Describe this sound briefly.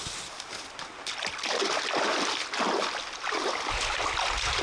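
Water sloshing and splashing as someone wades through a shallow, rocky stream.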